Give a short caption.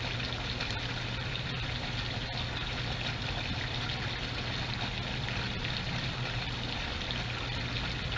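Water trickling steadily in a backyard koi pond, an even continuous flow with a low steady hum underneath.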